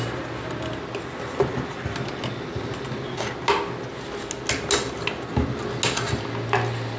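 Irregular sharp plastic clicks and small knocks as an electric kettle's thermostat control unit is unclipped from its plastic tabs and pried out by hand, over a faint low hum.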